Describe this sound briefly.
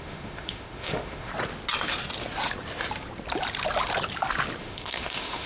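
Shallow creek water splashing and sloshing in a string of irregular bursts over a steady trickle.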